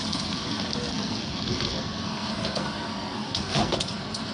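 Shell-on shrimp sizzling in butter in a nonstick frying pan, a steady frying hiss. A few sharp clicks near the end as chopsticks turn the shrimp against the pan.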